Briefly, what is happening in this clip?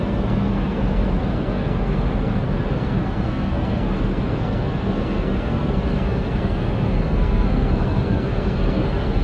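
Diesel locomotives hauling a freight train approach at low speed, a steady low engine rumble that slowly grows louder as they near.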